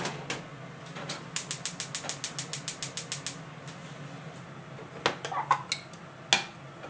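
Gas hob burner being lit: the igniter clicks rapidly, about seven times a second for two seconds, until the flame catches under the pan. A few knocks come before it and a few louder separate clicks and knocks follow later, over a steady low hum.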